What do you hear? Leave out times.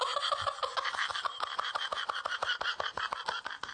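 A man laughing hard.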